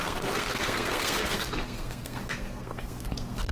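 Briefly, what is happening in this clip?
Loud close-up crunching and chewing of ridged Ruffles potato chips, bite after bite in bursts with short pauses between.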